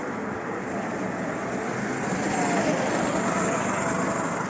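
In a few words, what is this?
go-kart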